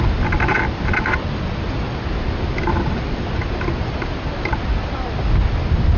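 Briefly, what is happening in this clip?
Dark-eyed junco's bill pecking seed on a wooden feeder rail.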